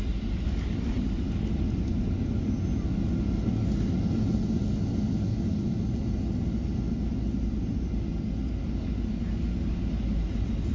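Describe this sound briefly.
Steady low rumble heard inside the cabin of a Boeing 737-800, beside its CFM56-7B engine, as the airliner rolls along the runway after landing.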